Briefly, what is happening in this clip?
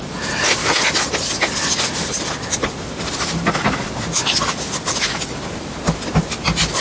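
Paper being handled on a desk: faint rustles and soft scrapes as torn paper pieces are lifted, shifted and pressed down.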